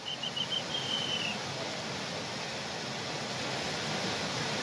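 Fast-flowing muddy floodwater rushing down a rocky hillside torrent: a steady, dense rushing noise. A few short high tones and one longer one sound over it in the first second and a half.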